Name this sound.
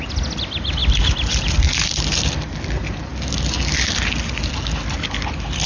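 wind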